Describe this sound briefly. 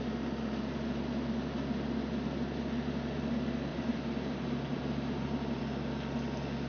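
Compact diesel tractor engine running at a steady speed.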